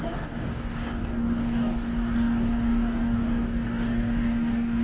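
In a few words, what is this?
machine hum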